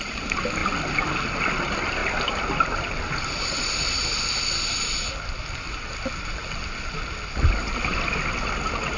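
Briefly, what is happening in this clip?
Underwater sound from a diver's camera.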